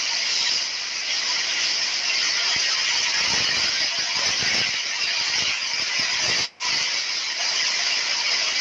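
Heavy rain pouring steadily, a dense hiss. The sound cuts out for a moment about six and a half seconds in.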